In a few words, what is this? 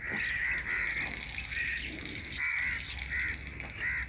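birds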